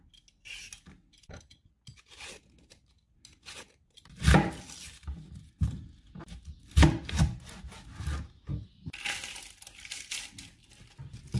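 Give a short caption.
A vegetable peeler scraping strips off a cucumber in quick, irregular strokes, with knocks and rubbing on a plastic cutting board.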